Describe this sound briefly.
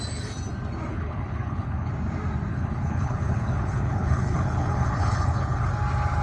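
BNSF freight train of covered hopper cars rolling through a grade crossing, with a steady rumble of wheels on rail.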